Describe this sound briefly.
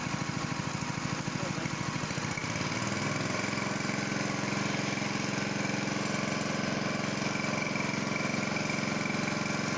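Single-cylinder GX200-type four-stroke petrol engine running steadily, belt-driving a piston-pump power sprayer, with the hiss of the high-pressure water jet from the spray gun.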